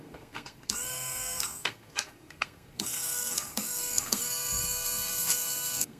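Small brushed DC motor of a cordless electric screwdriver, run unloaded off its rewired switch: it whines up to speed briefly about half a second in, gives a couple of short blips, then runs steadily for about three seconds with brief breaks before cutting off.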